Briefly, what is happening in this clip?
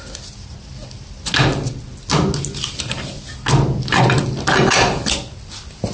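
Plastic card being forced into a trailer hitch lock's shackle to shim it open: scattered light clicks, knocks and scrapes of card and metal.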